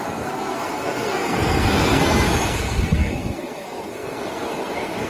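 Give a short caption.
Small surf breaking and washing up a sandy beach.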